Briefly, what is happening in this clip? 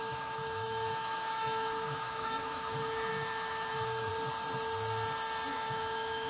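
RIDGID compact router running as the spindle of a home-built CNC machine, its bit carving into a wooden board. It makes a steady high whine over a hiss of cutting.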